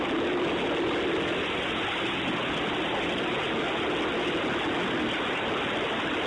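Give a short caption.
A 2001 Honda TRX90 ATV's small engine runs steadily as it tows a Power Wheels Jeep on a rope, mixed with the toy's plastic wheels sliding over pavement and grass. It is a loud, unbroken noise that does not change.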